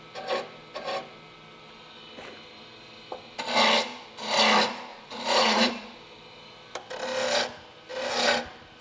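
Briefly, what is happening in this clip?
Wood-turning gouge cutting a chair-leg spindle spinning on a lathe.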